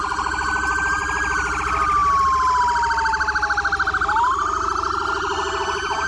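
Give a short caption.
Several police sirens sounding at once as police vehicles pass.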